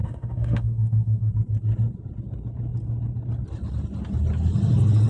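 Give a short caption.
1976 Chevrolet Impala's engine heard from inside the cabin while driving.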